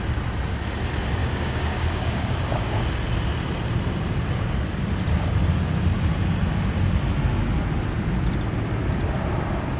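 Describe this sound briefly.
Road traffic.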